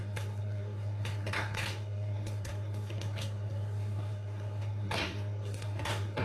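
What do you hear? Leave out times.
A deck of tarot cards shuffled and handled by hand: a run of light card clicks and flicks, with a few sharper snaps later on. A steady low hum sits underneath.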